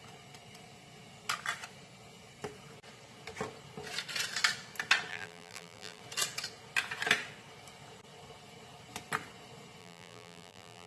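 Scallop and clam shells clicking and clacking against each other and the pan as they are laid into the broth: a run of sharp knocks, densest between about three and a half and seven and a half seconds in, over a faint steady hiss.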